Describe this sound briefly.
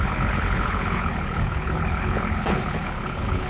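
Mercedes-Benz Unimog truck's diesel engine running steadily.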